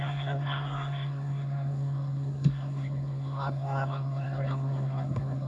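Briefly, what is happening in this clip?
Soccer players' distant shouts and calls across the field, coming in several short bursts over a steady low hum.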